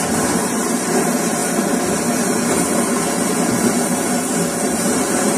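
Pressurized diesel stove burner running with a steady, even rushing noise as its flame turns blue.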